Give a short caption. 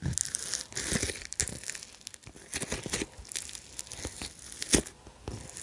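Strawberry-milk foam slime being pressed and kneaded with fingers in a plastic tub, giving a dense, irregular crackling of small clicks.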